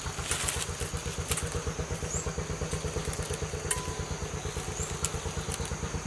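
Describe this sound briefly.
Dry wild-vine strands clicking and rustling as they are woven into a basket, with scattered sharp ticks.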